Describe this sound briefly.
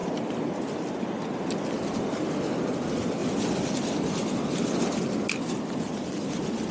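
Steady outdoor rushing noise at the shore.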